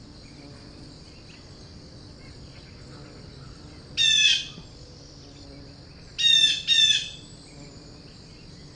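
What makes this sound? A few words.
blue jay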